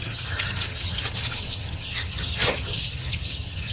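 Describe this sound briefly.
Water from a garden hose spraying onto a dog's wet coat and splashing on the ground as shampoo is rinsed off, a steady hiss.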